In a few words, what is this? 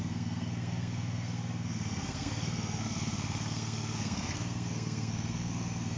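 petrol engine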